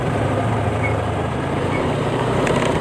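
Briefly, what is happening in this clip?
Motor scooter engine running at low speed, a steady low hum, heard from the rider's seat.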